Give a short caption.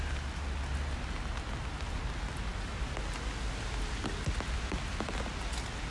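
Steady rain falling, with frequent sharp taps of drops landing close by and a low rumble underneath.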